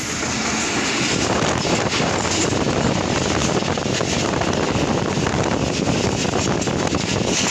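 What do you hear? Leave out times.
Passenger train running at speed, heard from an open carriage window.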